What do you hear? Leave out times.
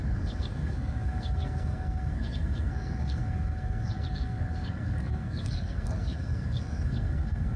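Birds chirping, many short high calls, over a steady low rumble.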